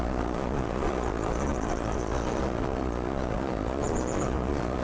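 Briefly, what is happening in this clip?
Steady low background rumble of outdoor ambience, with faint, very high bird chirps.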